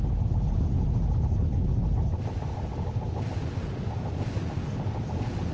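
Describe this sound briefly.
A loud, dense, low rumbling roar of layered explosion sounds.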